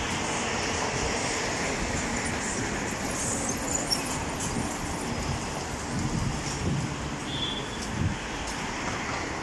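Busy city street ambience: steady traffic noise from a main avenue, with a few short louder low swells in the second half.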